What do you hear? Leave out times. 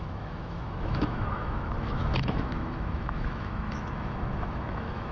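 Electric fat-tyre mountain bike riding along a tarmac path: a steady rush of rolling tyre and wind on the handlebar camera, with a few knocks as the bike goes over bumps.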